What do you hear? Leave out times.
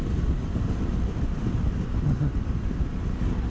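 Riding noise on the liquid-cooled BMW R1200GS: heavy wind rushing over the microphone, with the boxer twin running underneath at a steady pace.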